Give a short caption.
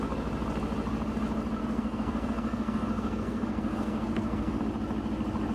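2018 Aston Martin Vantage's twin-turbo V8 with sport exhaust idling steadily, a loud, even, low burble from the tailpipes.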